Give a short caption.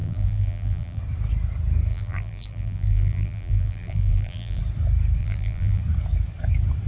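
Forest ambience: a steady high insect drone, with a low fluctuating rumble underneath and scattered short chirps.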